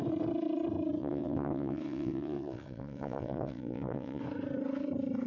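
Hummer (guangan) on a big Balinese bebean kite droning in strong wind: one steady low hum with an overtone, dropping slightly in pitch about two and a half seconds in, over wind rumble on the microphone.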